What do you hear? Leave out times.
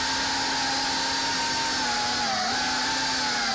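GEPRC Cinelog 35 FPV drone's brushless motors and propellers whining at a fairly steady throttle, loud and close through the onboard camera's microphone.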